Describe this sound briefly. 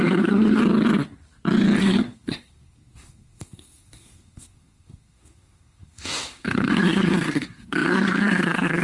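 Yorkshire terrier play-growling in repeated bouts while tugging at a plush toy.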